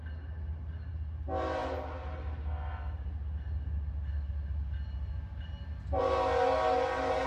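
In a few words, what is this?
freight train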